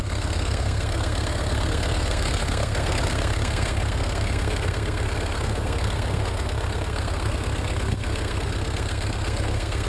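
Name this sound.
truck engine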